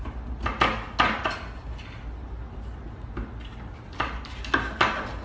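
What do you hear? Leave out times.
A spoon pushed through two cabinet-door handles as a makeshift lock, rattling and clacking against the handles as a cat paws and tugs at the doors.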